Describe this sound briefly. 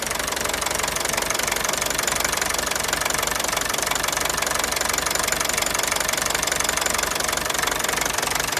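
Ferguson TEF-20's four-cylinder diesel engine running steadily with an even beat, warming up after a cold start.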